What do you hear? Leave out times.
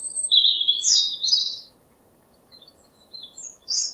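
European robin singing.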